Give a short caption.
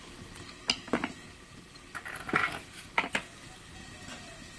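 Kitchen containers and metal utensils being handled and set down: scattered light clatter and knocks.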